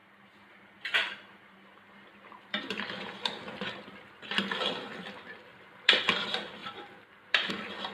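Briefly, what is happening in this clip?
Metal spoon stirring mutton and broth in an open aluminium pressure cooker: repeated scrapes and clinks against the pot, with some sloshing of liquid.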